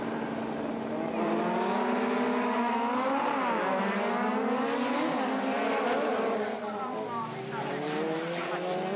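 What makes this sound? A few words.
race cars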